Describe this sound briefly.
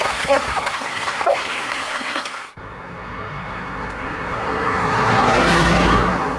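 Hands splashing and grabbing in a shallow stream, sharp splashes and small plops over the running water. After a sudden cut, a smooth whoosh swells up to a peak and fades away.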